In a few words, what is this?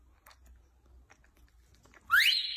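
squeal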